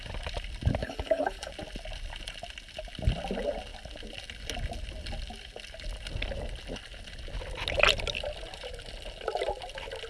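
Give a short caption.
Seawater sloshing and gurgling heard muffled with the camera underwater, coming in irregular surges as a swimmer moves through the sea.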